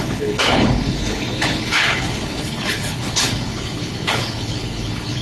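A steel putty knife scraping and tapping on a granite slab edge: a few short scrapes and clicks, roughly a second apart, over a low background hum.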